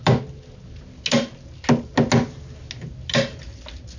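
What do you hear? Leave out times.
Sharp clicks from a torque screwdriver turning the steel ring screws of a scope mount as they are tightened in small increments, about ten clicks at uneven spacing.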